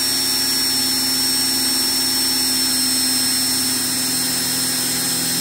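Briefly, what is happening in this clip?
Cordless drill (Patuopro) running at full speed in two long runs.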